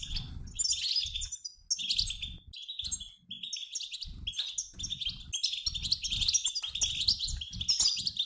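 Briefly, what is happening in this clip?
European goldfinches twittering together: the fast, overlapping chatter of a mixed flock of males and females, like a flock on the wing.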